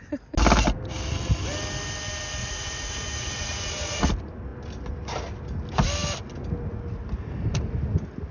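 Cordless drill-driver running on a screw in the frame of a mains hook-up socket on a van's metal side panel: one run of about four seconds, its motor whine rising slightly partway before it stops sharply, then a shorter sound and a few clicks later.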